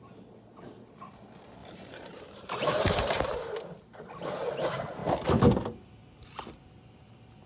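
Arrma Kraton 8S brushless RC monster truck tearing past right by the microphone, throwing up spray and debris. There are two loud rushes, about two and a half and four and a half seconds in, then it stops close by.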